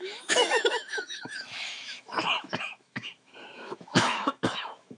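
People laughing hard in short, breathless bursts, broken by coughing.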